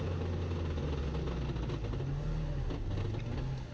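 A vehicle engine running with a low drone that rises and falls in pitch a couple of times, under a steady rush of noise.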